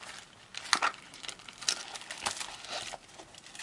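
A small handbag being handled and opened: its metal push-lock clasps click, with a sharp click about a second in and another near the middle, among light rustling and knocks as the flap is lifted.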